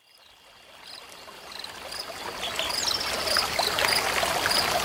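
Recorded running stream fading in from silence, with high chirps repeating about twice a second over the water: the nature-sound opening of a new-age flute track.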